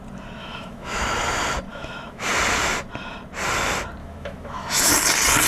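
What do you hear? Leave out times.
A person slurping spicy jjamppong noodles and broth from a ladle: three short airy sounds.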